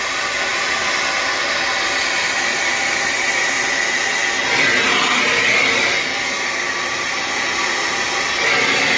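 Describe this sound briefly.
Handheld gas torch flame hissing steadily while copper pipe joints are heated for soldering, its tone shifting now and then.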